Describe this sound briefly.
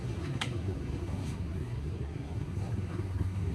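A steady low rumble with two stretches of pulsing hiss like a spray.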